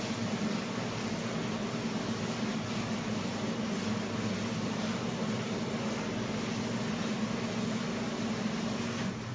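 Door-type commercial dishwasher running its wash cycle: a steady pump hum under a constant rush of water inside the machine. The noise drops off near the end as the cycle finishes.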